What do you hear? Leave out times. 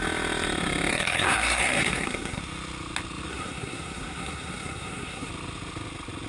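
Dirt bike engine running as it rides a trail, throttle rising and falling, with several sharp knocks and bursts of brush scraping against the bike and rider.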